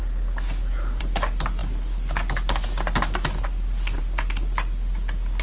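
Typing on a computer keyboard: an uneven run of key clicks starting about a second in, over a steady low hum.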